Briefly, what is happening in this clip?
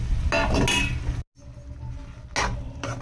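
Metal spoon stirring and scraping beaten eggs in a frying pan, with quick irregular clinks against the pan over a light sizzle.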